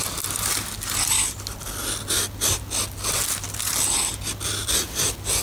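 A knife blade carving thin curled shavings off a wooden stick: a series of short, dry scraping strokes, about two a second.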